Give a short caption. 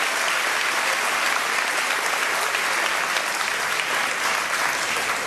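Audience applauding.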